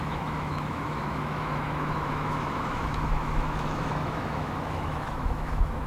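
Tram running along the track: a steady rolling noise over a constant electrical hum, with the low rumble growing and a few light knocks in the second half.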